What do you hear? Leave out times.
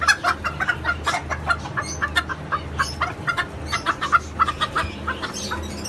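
A flock of bantam chickens clucking continuously, many short overlapping clucks, with a steady low hum underneath.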